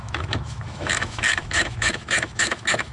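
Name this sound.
ratchet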